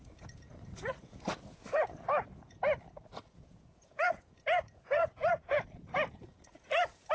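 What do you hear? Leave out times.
Two young beagle pups baying in quick, repeated, overlapping barks as they trail a rabbit's scent.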